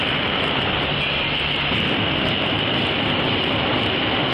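Corn-filling machine running steadily: a loud, even mechanical noise with a strong hiss.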